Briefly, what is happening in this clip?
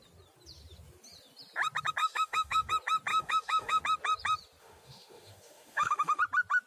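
Zebra dove (perkutut) calling.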